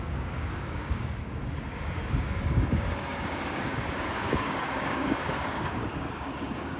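Semi-truck pulling a loaded car-carrier trailer driving past on a road: engine rumble and tyre noise, with wind buffeting the microphone.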